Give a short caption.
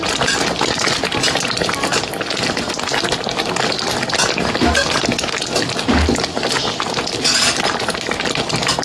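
A thick pot of mustard greens bubbling hard and spattering on high heat while a wooden spoon stirs and knocks against the pot. The saag is being boiled down to dry off its water.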